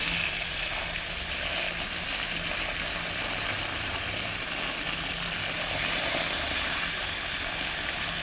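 Garden hose pistol-grip spray nozzle running a steady stream of water into soil-filled plant pots: a continuous hiss and splash.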